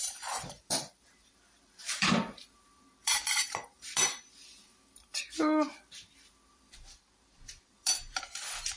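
Utensils clinking and knocking against a plate and a wooden cutting board as slices of pizza are lifted and set onto the plate: a series of separate clinks and knocks with short pauses between them.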